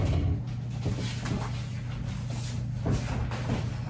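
A stainless French-door refrigerator door shutting with a thump, then a lighter knock about three seconds later, over a steady low hum.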